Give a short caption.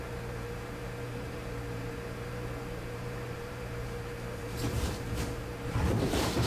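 Kittens scrambling on a sofa and dragging its cloth cover off.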